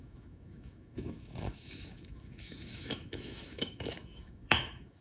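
Plastic wrapping on packaged bread being torn open and crinkled: irregular rustles and crackles, with one sharp snap near the end.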